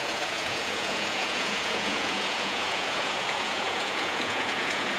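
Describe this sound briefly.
OO gauge model trains running on the layout's track: a steady rumble of wheels on rail with clicks as they run over the joints.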